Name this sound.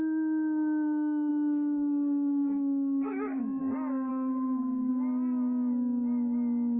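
dog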